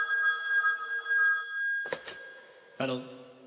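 A telephone ringing: a steady ring of several high tones lasting about two seconds, then two sharp clicks as the call is picked up.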